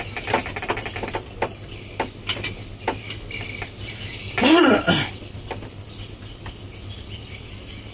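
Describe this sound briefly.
Small metal clicks and taps as outboard gearbox parts are handled.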